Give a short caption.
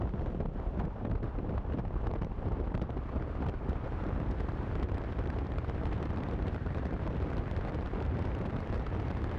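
Wind rushing over the microphone of a Suzuki Bandit motorcycle ridden at about 80 to 130 km/h: a loud, steady rush with the motorcycle's engine and road noise beneath it.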